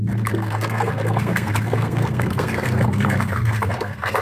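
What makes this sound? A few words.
water splashing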